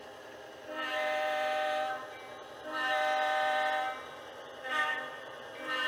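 Model diesel locomotive's sound-equipped horn sounding the grade-crossing signal: two long blasts, a short one, then a final long blast starting about five and a half seconds in. A faint steady engine sound runs underneath.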